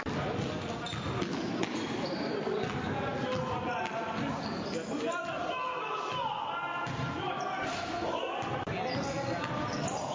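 Live basketball game play in a gym: a ball bouncing on the hardwood court, with players' voices calling out throughout.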